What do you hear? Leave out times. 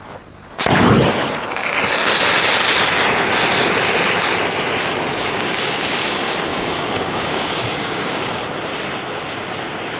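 Red hand flare going off.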